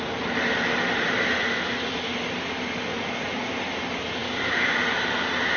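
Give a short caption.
Ride-on floor scrubber running steadily as it drives across a marble floor. It gives a constant motor hum.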